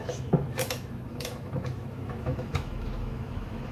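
Plastic Lego bricks being handled and worked at a connection, giving a scatter of light, irregular clicks and clacks, roughly one or two a second.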